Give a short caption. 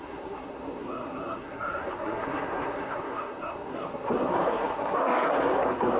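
Northern gannets feeding at sea: a few calls over the water.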